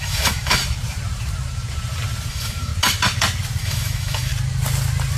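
A few light clinks of hard objects, like dishes or utensils knocking together: one about half a second in, then three in quick succession about two and a half seconds in, over a steady low hum.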